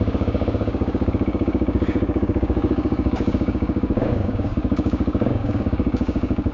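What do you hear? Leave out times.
Husqvarna 701 Supermoto's single-cylinder engine idling just after starting, with a steady, even pulse.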